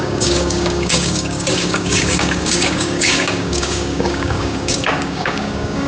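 Water splashing and dripping in a small metal pot as freekeh is rinsed in water and the floating chaff is tipped off, with a faint steady hum underneath.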